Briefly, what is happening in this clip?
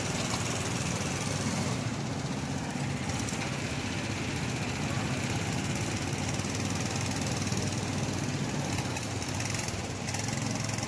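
Go-kart engines running steadily as several karts circle the track, a continuous small-engine noise.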